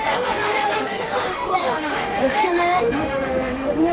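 Several people talking loudly over one another, women's voices prominent, in a heated argument amid crowd chatter.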